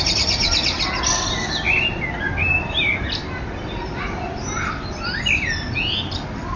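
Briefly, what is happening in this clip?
Several songbirds singing: scattered chirps and short whistled phrases.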